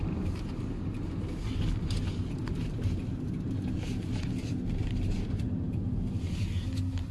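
A car driving along: a steady low rumble of engine and road noise, heard from inside the moving car.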